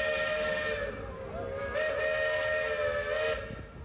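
Steam locomotive whistle on the Cedar Point & Lake Erie Railroad blowing two long blasts, several tones sounding together over a steam hiss. The first blast ends about a second in; the second runs from about two seconds in until shortly before the end.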